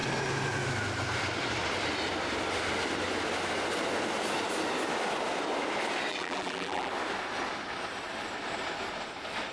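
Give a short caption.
Two passenger trains passing at speed, one after the other. First comes a GE Genesis P32AC-DM diesel locomotive with Amtrak coaches, its engine running with a deep drone. Later a Metro-North M7A electric multiple unit rushes past, its steel wheels clattering over the rails.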